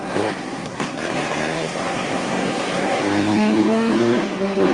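A car engine revving up, its pitch climbing in long pulls with a drop between them, then holding steady near the end.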